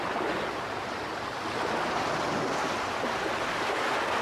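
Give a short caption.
Sea surf washing onto a sandy beach.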